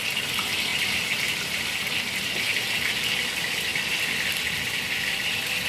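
Salmon slices frying in oil in a wok, a steady sizzle.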